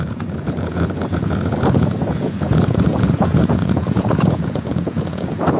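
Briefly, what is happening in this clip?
Trek X-Caliber hardtail mountain bike rolling over dirt singletrack, picked up by a phone in a waterproof case on the handlebar mount: a constant rumble of tyres and jolts full of small clicks and rattles, with wind on the microphone.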